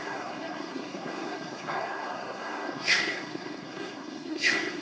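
Infant macaque giving three short, high-pitched squeals, each dropping in pitch, the second about three seconds after the first and the third a second and a half later: a baby crying for its mother.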